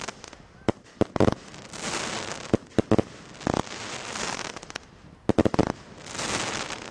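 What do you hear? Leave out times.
Consumer firework cake firing a rapid string of shots.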